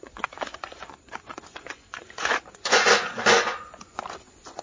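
Foil-lined bag crinkling as pine cones are poured out onto the wire grate of a stainless steel fire pit, the cones clattering and clicking. The rustling is loudest around three seconds in, with scattered small clicks before and after.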